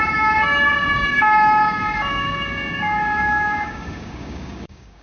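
Two-tone siren of an emergency doctor's car, stepping back and forth between two notes about every three-quarters of a second and growing fainter as the car drives away. It cuts off abruptly near the end.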